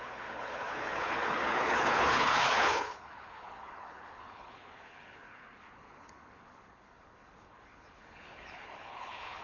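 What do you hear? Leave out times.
A 2015 Mazda 6 driving by on a road.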